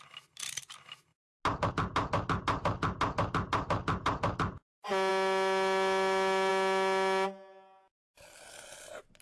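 Ratchet clicking, first in a few scattered clicks and then in a fast even run of about six clicks a second. Then one long, loud, steady truck air-horn blast lasting about two and a half seconds, followed by a rough, scratchy noise near the end.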